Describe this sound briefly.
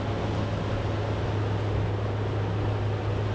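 Bass boat running at speed: the steady drone of its Yamaha 90 SHO four-stroke outboard under a loud rush of wind and water from the wake.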